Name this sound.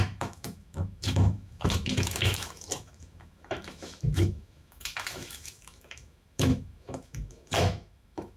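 slime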